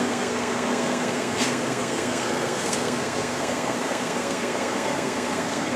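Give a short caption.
Steady whirring hum of running machinery or fans.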